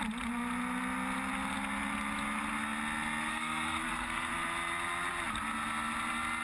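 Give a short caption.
Sport bike engine under hard acceleration.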